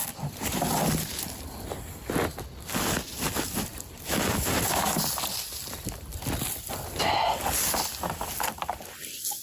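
Soil and dried potato vines pouring out of a fabric grow bag into a plastic barrel, with the bag rustling and dirt crunching in irregular bursts. Near the end come quieter sounds of hands digging through the loose soil.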